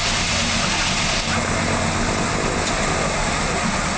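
A standing 1944 Lima-built steam locomotive, running at rest with a steady hiss of steam over a low hum. A single knock comes about one and a half seconds in, and a faint high, steady whistle-like tone joins the hiss from then on.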